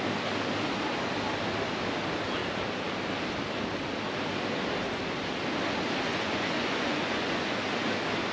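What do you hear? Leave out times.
Steady wash of surf breaking and running up a sandy beach.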